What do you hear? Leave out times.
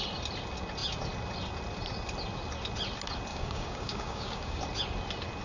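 Garden birds chirping in short, irregular calls throughout, over a steady low rumble, with a few sharp clicks.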